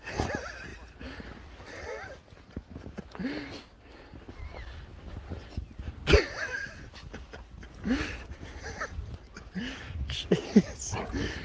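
An Alaskan Malamute making a scattering of short vocal sounds that rise and fall in pitch while bounding through deep snow, with a few sharp crunches of snow, the loudest about six and a half seconds in.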